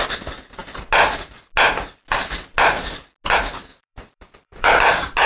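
Chalk writing on a blackboard: a run of about ten short, scratchy strokes with brief gaps between them, coming closer together near the end.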